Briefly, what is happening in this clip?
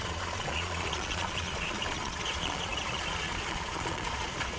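Garden fountain jets splashing steadily into a shallow water channel.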